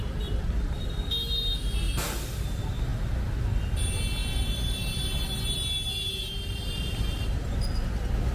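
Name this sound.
road traffic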